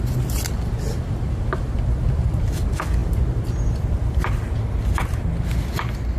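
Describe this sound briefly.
Knife chopping seasoning vegetables such as bell pepper.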